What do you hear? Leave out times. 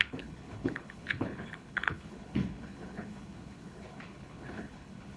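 Chocolate Easter egg halves being popped out of a silicone mould and handled.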